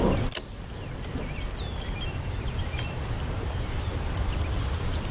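A single sharp click about half a second in, typical of a baitcasting reel engaging as the handle is turned after a cast. Faint outdoor ambience with small bird chirps follows.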